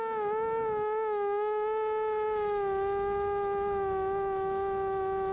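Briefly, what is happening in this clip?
Brushless motors and propellers of a 250-size FPV quadcopter in flight, heard from its onboard camera.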